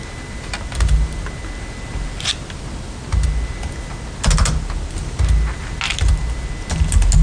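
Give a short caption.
Typing on a laptop keyboard.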